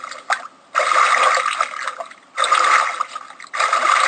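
Water splashing in three loud surges, each about a second long, roughly every one and a half seconds, like swimming strokes through the water.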